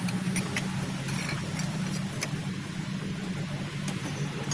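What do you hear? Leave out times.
Scattered light metallic clicks and taps of hand tools working on an Isuzu 8DC11 diesel engine during a valve-clearance tune-up, over a steady low hum.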